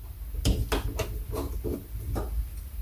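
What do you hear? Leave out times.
Screwdriver working the float-bowl screws of an Amal Concentric Premier carburettor, with the carb body shifting in the hand: irregular small metallic clicks and taps.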